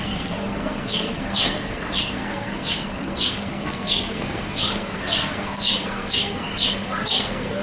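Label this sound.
bird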